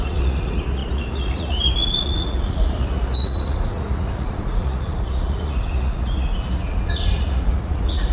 Gabriel Faurélaan, Vorst, Belgium - Green parakeets, blackcaps, springtime birds in Parc Duden
Région de Bruxelles-Capitale - Brussels Hoofdstedelijk Gewest, België / Belgique / Belgien